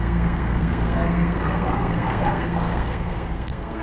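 Inside a moving subway car: the train's steady low rumble and hum, with one sharp click near the end.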